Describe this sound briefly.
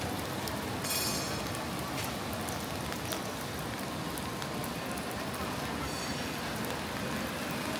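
Steady rain falling on a wet city street, with people talking nearby.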